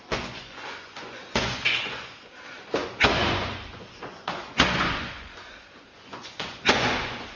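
Gloved punches and kicks landing on a Silhouette heavy boxing bag: about half a dozen hard, irregularly spaced thuds with lighter hits between, each one echoing.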